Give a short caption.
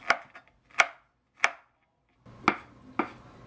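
Chef's knife chopping on a bamboo cutting board: sharp knocks of the blade on the wood in irregular runs as green chili peppers are cut.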